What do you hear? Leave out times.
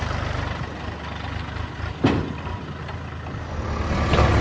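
A Sonalika tractor's diesel engine idling quietly.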